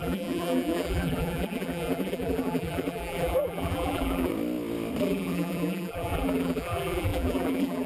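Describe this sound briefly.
Yamaha YZ250 two-stroke dirt bike engine being ridden hard.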